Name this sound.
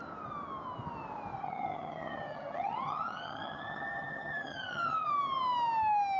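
fire engine siren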